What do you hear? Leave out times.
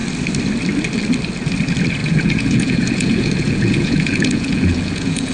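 Underwater sound of a scuba diver breathing through a regulator.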